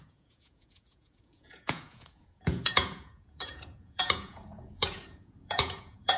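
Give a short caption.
Metal spoon mixing a couscous salad in a glass bowl, knocking and scraping against the glass.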